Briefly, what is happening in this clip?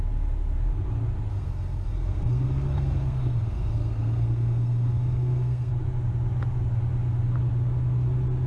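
Western Star dump truck's diesel engine heard from inside the cab while driving, a steady low drone whose pitch steps up and down several times as the engine speed changes.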